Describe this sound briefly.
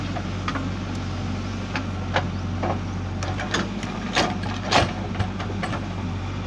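JCB 3DX backhoe loader's diesel engine running steadily while the backhoe digs, with scattered sharp knocks and scrapes from the bucket and arm working in the soil.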